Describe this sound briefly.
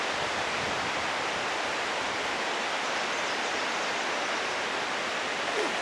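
A small bird sings two short songs of quick, high trilled notes over a quiet stream background.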